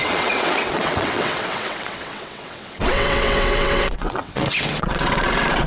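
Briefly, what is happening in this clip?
A run of machine sounds: a fading hiss.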